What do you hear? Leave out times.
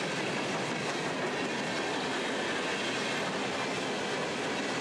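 Open-top coal hopper cars of a CSX freight train rolling past close by: a loud, steady rumble of steel wheels on rail.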